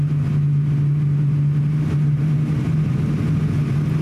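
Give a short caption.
ATR 42-600 turboprop's engines and propellers droning inside the cabin on final approach.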